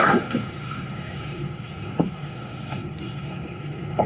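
Hot ghee and ghee-roasted cashews hitting a pot of payasam: a sizzle at the start that fades away within about a second. Then two light taps, near the middle and near the end.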